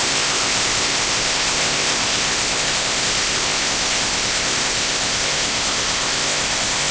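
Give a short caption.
Steady white noise: an even, bright hiss that does not change.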